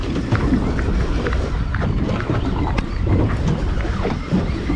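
Wind buffeting the microphone over water sloshing against the boat's hull, with scattered light clicks from a conventional fishing reel being cranked as a fish is reeled in.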